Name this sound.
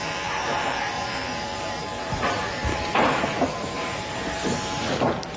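electric clippers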